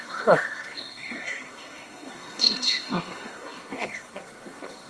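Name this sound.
rooster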